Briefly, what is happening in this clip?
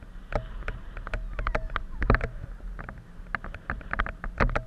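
Bicycle rolling over tarmac: a steady low rumble of tyres and wind, broken by frequent irregular sharp clicks and knocks from the bike's parts and drivetrain.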